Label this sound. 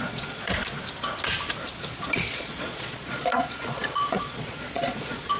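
tool strikes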